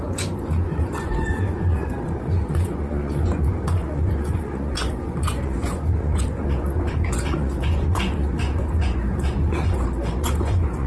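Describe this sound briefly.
Close-miked eating of lechon manok (roast chicken) by hand: chewing and biting with frequent short, sharp wet clicks and smacks throughout, over a steady low hum.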